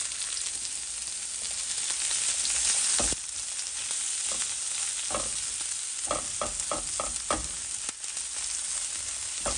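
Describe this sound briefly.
Boiled potato chunks and diced onion sizzling in hot oil in a nonstick frying pan.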